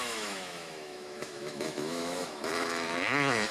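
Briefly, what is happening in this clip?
Motocross dirt bike engines accelerating hard in several short clips: the engine pitch climbs and drops again and again through the gear changes, each clip cut off abruptly by the next.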